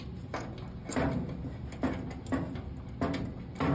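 About six sharp knocks and clunks, irregularly spaced and the loudest near the end, from the Samsung dryer's belt tensioner being worked by hand. The tensioner is loose with a lot of play, which the technician blames for the belt slipping off.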